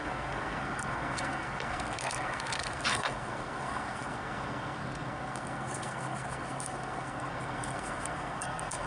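A knife cutting and hands pulling at a pheasant carcass: a few short sharp clicks and crackles, bunched about two to three seconds in and again near the end, over a steady hiss.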